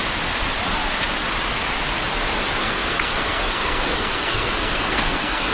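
Steady, even rush of water from a waterfall close by.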